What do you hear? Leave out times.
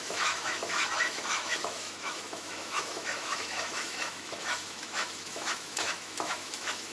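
A wooden spatula stirs and scrapes thick peda mixture in a nonstick kadhai, with repeated clicks against the pan over a soft sizzle of the cooking mixture.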